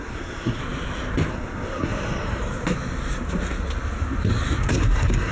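Footsteps and knocks on the floor and a short stairway inside a fifth-wheel trailer, getting heavier near the end as the steps are climbed, over a steady low rumble.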